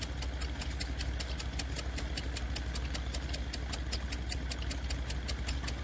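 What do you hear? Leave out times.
Vintage stationary engine running steadily with an even, rapid beat.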